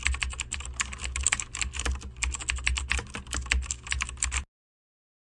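Rapid keyboard typing: a fast, uneven run of key clicks over a low hum that lasts about four and a half seconds, then cuts off abruptly into silence.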